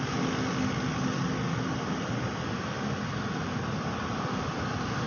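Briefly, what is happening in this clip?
Steady road traffic: cars and motorcycles passing, their engines humming and fading as each goes by.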